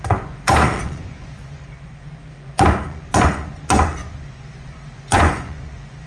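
Cleaver chopping a whole raw chicken on a thick round wooden chopping block: six sharp strikes, the first a light tap, then a hard chop, a pause of about two seconds, and four more hard chops.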